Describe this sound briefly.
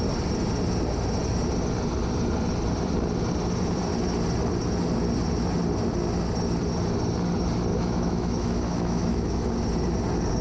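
Sikorsky S-64 Skycrane heavy-lift helicopter hovering close overhead: its rotor and turbines make a loud, steady din with a constant high whine running through it.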